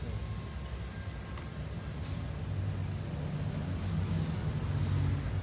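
Steady low drone of workshop machinery running, with a faint tick or two.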